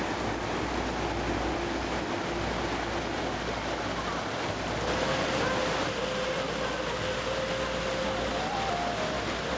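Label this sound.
stream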